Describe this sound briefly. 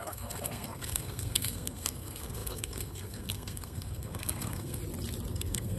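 Several guinea pigs shuffling through straw and sniffing right at the microphone, a dense patter of rustling and small clicks with a few sharper knocks.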